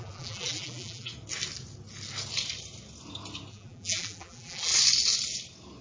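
Hands squeezing a fistful of grated bottle gourd (lauki) to press out its water: wet squelching, with water dripping and trickling onto a steel plate in several short bursts. The loudest burst comes about five seconds in.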